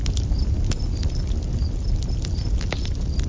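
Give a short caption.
Outdoor nature-sounds ambience.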